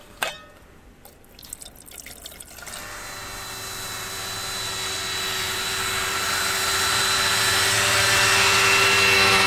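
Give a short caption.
Small Honda inverter generator running steadily.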